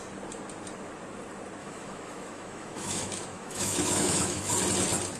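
Domestic sewing machine stitching through layered cotton fabric in three short runs, starting about three seconds in after a quiet stretch that opens with a single click.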